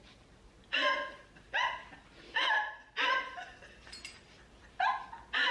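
A man coughing and gagging on a mouthful of dry cinnamon: about six short, harsh voiced bursts, starting about a second in and coming roughly every three-quarters of a second.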